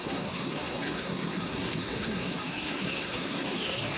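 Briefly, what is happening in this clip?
A long rake of 00-scale model freight wagons rolling past on the track: a steady, light rattling rush from the small wheels, with fine ticking over the rail joints.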